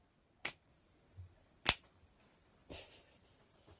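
Sharp plastic clicks from a toy flying-spinner wristband launcher being worked by hand: two loud clicks about a second apart, with a softer click between them and another near the end.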